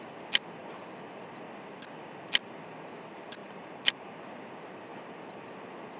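Computer mouse clicks: three pairs, each a faint click followed about half a second later by a sharp one, roughly every one and a half seconds, over a steady low hiss.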